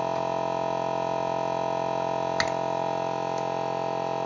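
Steady electrical hum made of several fixed tones, with a single light click a little past halfway.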